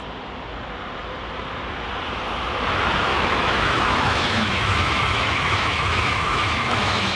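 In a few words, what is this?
passing train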